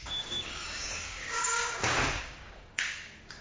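Taps, knocks and a clatter of an AeroPress and a glass jar being handled and set down on a tabletop, with brief ringing tones from the glass. The loudest clatter comes about halfway through.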